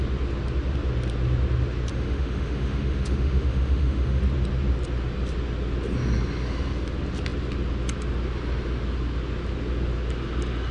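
Steady low rumble with scattered small clicks and taps as fingers work wires and a rubber grommet into a plastic servo case.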